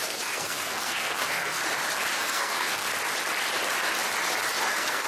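Audience applauding: steady clapping that breaks out suddenly and dies away near the end.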